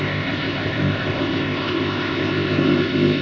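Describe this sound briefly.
Freight train of railway tank wagons rolling past on the rails, a continuous rumble and rattle of wheels that slowly fades as the train draws away.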